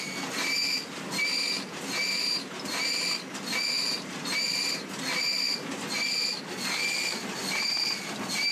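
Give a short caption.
WM-700HC high-speed dowel pin cutting machine running, its saw cutting wooden dowel rods into short pins.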